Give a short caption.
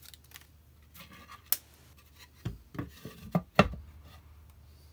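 Irregular clicks, taps, scrapes and rustles of hands handling a wooden nest box, a cordless drill/driver and small parts on a workbench.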